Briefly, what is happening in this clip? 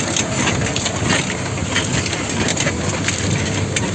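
Four-wheel-drive vehicle driving slowly over a rough dirt and mud track: tyres crunching on soil and stones with frequent small cracks and pops, and the engine running low underneath.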